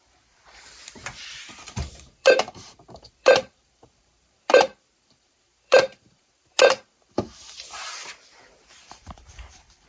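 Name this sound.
knocks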